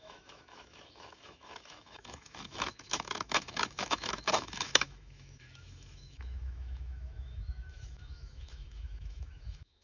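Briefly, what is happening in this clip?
Leafy branches being cut from a bush with a curved hand blade.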